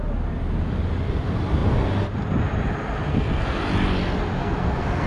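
Wind rushing over the microphone of a camera riding along on a bicycle, mixed with road and tyre noise. Motor traffic passes close by, and the noise swells in the middle of the clip.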